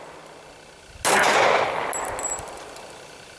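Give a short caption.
Ruger SR1911 .45 ACP pistol firing seven single shots.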